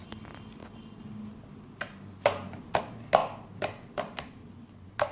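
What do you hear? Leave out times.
Homemade slime, made with glue and boric acid, being squeezed and pressed by hand. It gives off short, sharp pops and clicks at irregular intervals as trapped air bursts.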